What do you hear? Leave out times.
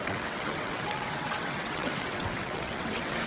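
Steady wash of pool water lapping and trickling at the edge of an indoor swimming pool.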